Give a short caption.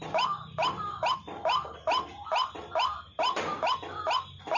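White-breasted waterhen (ruak-ruak) calling with harsh, repeated croaks.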